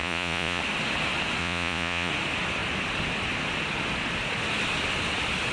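Catfish deep-frying in a wok of hot oil, a steady sizzle.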